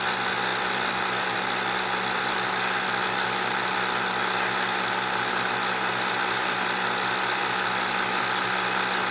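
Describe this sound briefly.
Small electric motors on top of a downdraft wood gasifier running with a steady mechanical hum and an even hiss.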